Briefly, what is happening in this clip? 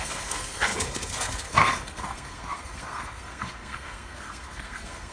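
Dogs playing in snow: scuffling and crunching of paws as they chase each other.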